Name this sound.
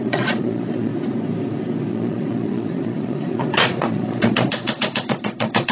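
hammer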